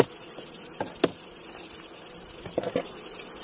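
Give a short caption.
Wooden beehive frames being handled in the hive box, giving a few sharp clicks and knocks.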